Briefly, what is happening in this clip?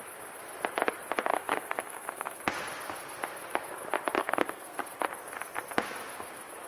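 Aerial fireworks display: shells bursting with sharp bangs.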